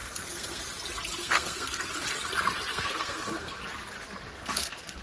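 Water trickling steadily, as in a roadside drainage channel, with a few light taps scattered through it.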